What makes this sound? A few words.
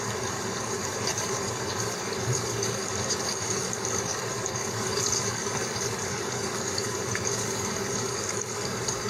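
deep frying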